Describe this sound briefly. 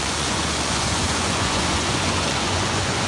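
Steady rush of a small mountain stream cascading over rocks.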